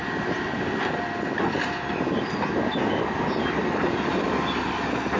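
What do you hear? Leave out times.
Komatsu PC130 hydraulic excavator working, its diesel engine running steadily with a note that shifts now and then as the hydraulics take load. Scattered clanks and knocks of the bucket and soil come through.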